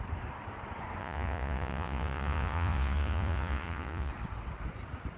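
A car passing by: a rushing tyre and engine noise with a low rumble that builds to a peak about two and a half seconds in and then fades.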